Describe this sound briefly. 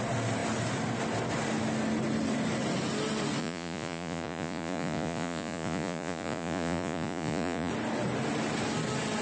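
Rotary veneer peeling lathe and its conveyors running as a log is peeled into veneer sheets: a loud, steady mechanical noise.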